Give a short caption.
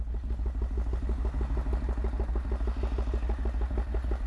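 The Flying Millyard's 5000cc V-twin, built from Pratt & Whitney Wasp radial cylinders, running at low revs under way, heard from on the bike as a steady fast beat of firing pulses with a deep throb beneath.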